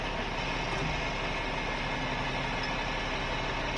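Rollback tow truck's engine idling steadily.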